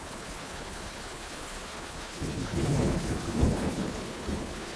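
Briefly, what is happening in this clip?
Thunderstorm.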